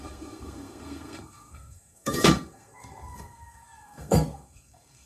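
Breath blown through a blow pipe into a wood cooking fire, a steady rushing for about two seconds. Then two sharp knocks about two seconds apart, with a rooster crowing once in the background between them, one long falling call.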